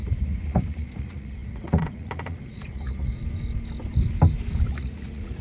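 Gill net being hauled up hand over hand over the side of a small boat and let back down into the water: water splashing and dripping off the mesh, with a few short knocks against the boat.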